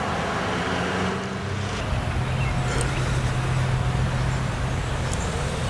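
Distant Federal Signal 2001-SRN outdoor warning siren sounding a steady alert tone, faint under wind and outdoor noise, with a steady low tone that drops in pitch about two seconds in.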